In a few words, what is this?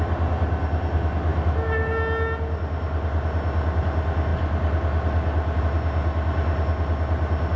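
train horn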